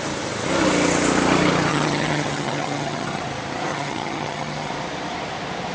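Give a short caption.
Steady outdoor noise of motor traffic.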